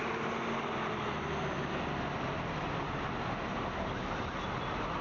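Diesel engine of a Budiman coach bus pulling past close by and moving off, its engine note fading after the first second or two, over steady traffic noise.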